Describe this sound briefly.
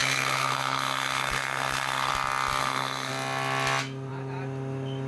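Combination table saw and jointer running with a steady electric-motor hum.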